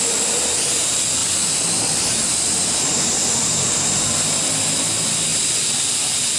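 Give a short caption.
L6036 toy quadcopter's four small motors and propellers running while it hovers and flies close by: a steady high-pitched whine over a rushing hiss.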